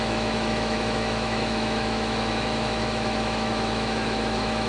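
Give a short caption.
Steady electrical hum made of several constant tones over a faint hiss.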